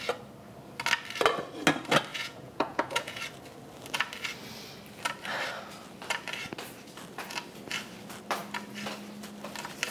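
Kitchen utensils, dishes and pots being handled at a counter: irregular clinks and knocks of cutlery and crockery throughout.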